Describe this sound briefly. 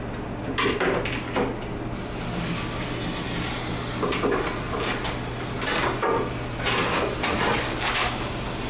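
Cavity wax being sprayed through a long extension hose into the car's body cavity.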